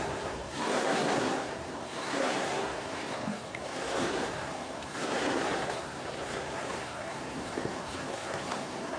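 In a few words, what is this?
waves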